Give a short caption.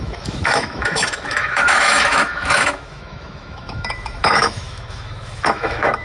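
Glass bowls and drinking glasses set down one by one on a wooden tabletop: a string of separate knocks and clinks, some with a short glassy ring.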